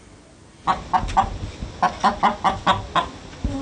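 Domestic hen clucking in short, sharp calls: three quick clucks about a second in, then a rapid run of about five more. A faint steady low hum starts near the end.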